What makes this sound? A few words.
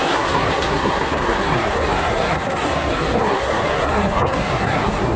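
passenger train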